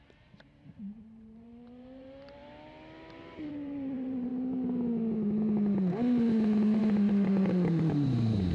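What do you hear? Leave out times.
Yamaha R1 sportbike's inline-four engine accelerating toward the listener, its note climbing and breaking at two upshifts and growing louder.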